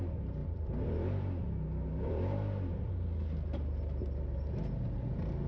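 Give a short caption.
Polaris RZR Pro XP side-by-side engine running under way off-road, its pitch rising and falling as the throttle opens and closes.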